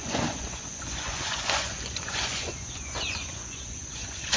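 Soft rustling footsteps of rubber chest waders through wet grass and mud, a few scattered swishes, then a short sharp click near the end as he crouches at the puddle.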